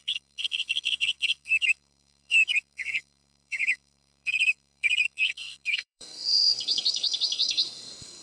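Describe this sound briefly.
Small birds chirping: clusters of quick, high chirps and short trills.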